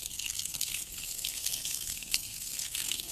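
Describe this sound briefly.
Water from a garden hose spraying onto a wet dog's coat and splattering on the concrete floor: a steady hiss with a patter of droplets.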